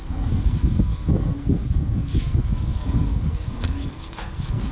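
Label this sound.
scraping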